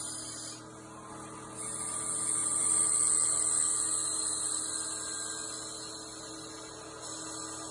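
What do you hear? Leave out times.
Mini CNC wood lathe running steadily while its spindle and cutters turn a wooden chess piece, a machine whine over the hiss of wood being cut.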